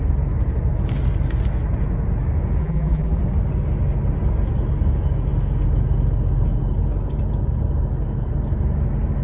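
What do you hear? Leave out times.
A person biting into and chewing a toasted flatbread spinach feta wrap, with several crisp crunches and rustles of its paper sleeve, over a steady low hum in a car's cabin.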